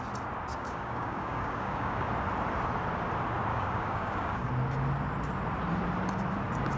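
Steady road traffic noise, with an engine note that rises briefly about five seconds in, and a few light clicks near the end.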